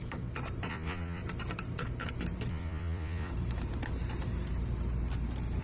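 Quick plastic clicks and taps as the cap and foil seal of a plastic jug of compressor oil are worked open with a screwdriver, thickest in the first couple of seconds and thinning out after, over a steady low hum.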